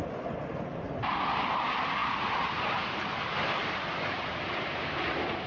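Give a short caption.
Jet noise from the Blue Angels' F/A-18 Super Hornets flying past in formation: a steady, loud rushing roar.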